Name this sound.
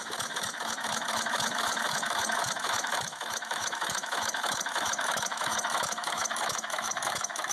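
stationary engine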